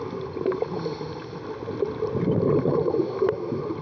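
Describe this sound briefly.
Scuba diver's regulator breathing underwater.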